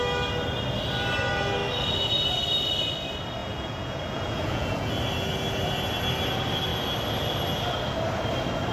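Steady rumble of busy road traffic, with long high-pitched squealing tones that shift in pitch every second or two.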